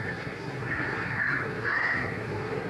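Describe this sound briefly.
A bird cawing in short runs of harsh repeated calls.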